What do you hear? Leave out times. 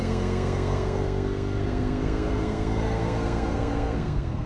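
Sport motorcycle engine being ridden hard through twisty corners, revs climbing and falling with throttle and gear changes.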